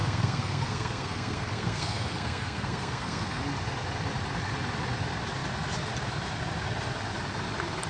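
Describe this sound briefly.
Steady outdoor background noise.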